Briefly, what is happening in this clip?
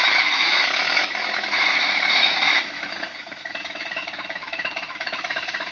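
Small tractor's engine running hard with a rough, chattering clatter while the tractor is stuck in mud, its wheels spinning without grip.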